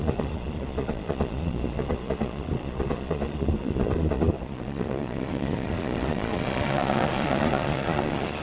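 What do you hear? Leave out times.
New Woojin-built Seoul Subway Line 5 electric multiple-unit cars, towed unpowered in a freight delivery, rolling past on the rails.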